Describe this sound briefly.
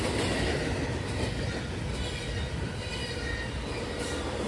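Double-stack intermodal freight train of container well cars rolling past at speed: a steady rumble of steel wheels on rail, with clacking of the wheelsets over rail joints and faint high wheel squeal.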